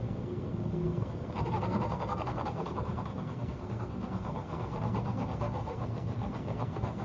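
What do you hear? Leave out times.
Navneet Youva coloured pencil shading across thick Brustro sketchbook paper: a faint, steady scratchy rasp of the pencil lead.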